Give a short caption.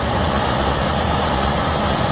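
Helicopter turbine and rotor noise heard from aboard in flight: a loud, steady drone with a low hum underneath that does not change.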